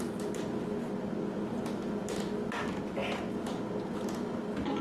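Small clicks and taps of bananas being peeled and broken into a plastic food-processor bowl, with one sharper click about halfway through, over a steady low hum.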